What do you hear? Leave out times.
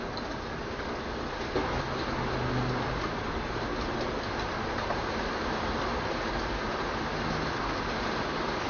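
Steady rain.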